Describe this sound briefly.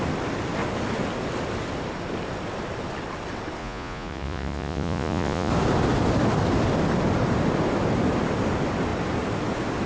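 Ocean surf.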